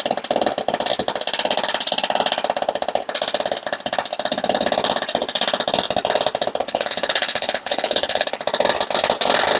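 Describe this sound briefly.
Electric arc welding on steel: the arc's steady, dense crackle and sizzle as a bead is run.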